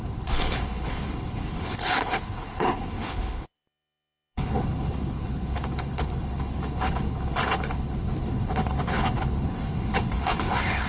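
Styrofoam blocks handled with gloved fingers: scraping and squeaking of the foam, with a sharp click about two and a half seconds in. The sound cuts out for about a second, then lighter, irregular scrapes and rubbing continue.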